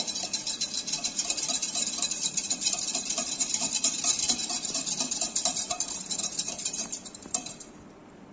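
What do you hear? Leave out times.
Metal spoon stirring buttermilk fast in a plastic jug, a rapid run of clinks and scrapes against the jug's side.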